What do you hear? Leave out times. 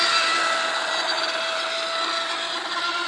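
Aquacraft SV-27 radio-controlled electric boat running flat out, its electric motor and propeller giving a steady high whine with a hiss of water spray.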